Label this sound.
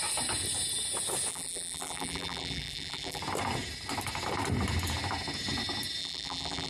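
hydraulic jack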